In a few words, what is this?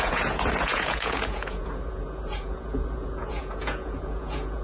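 plastic packet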